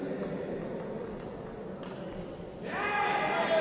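Table tennis rally: the light clicks of the celluloid ball off bats and table over a murmur of voices in a large hall. About three seconds in, a sudden loud shout breaks out as the point ends.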